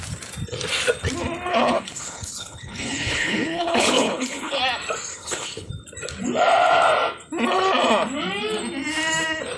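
A herd of goats bleating, many calls overlapping one another, with the loudest bleats a little past the middle.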